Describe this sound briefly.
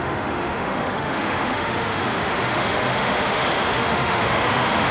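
Steady outdoor background noise of distant road traffic, growing slightly louder.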